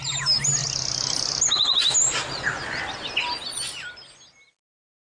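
Forest birdsong: several birds chirping and whistling, with a fast high trill about half a second in and a quick run of notes about one and a half seconds in. It fades out about four and a half seconds in.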